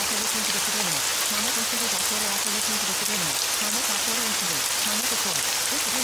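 Steady recorded rain, an even hiss with scattered drop ticks. Under it runs a faint, low voice speaking affirmations that cannot be made out.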